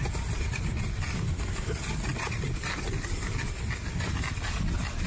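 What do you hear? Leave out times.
A sledge sliding fast down a packed-snow track: a steady low rumble and hiss of the runners over the snow.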